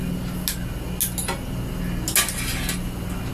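A few small clicks and knocks of a ring light's USB cable plug being pushed into a power bank and handled, the loudest about two seconds in.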